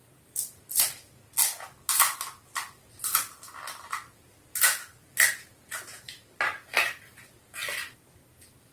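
Crisp, hollow pani puri shells being cracked open with the fingers: a string of sharp, dry crackles, one or two a second.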